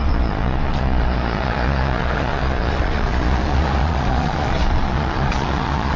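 Steady rumble and hiss of passing vehicles, with a few faint clicks.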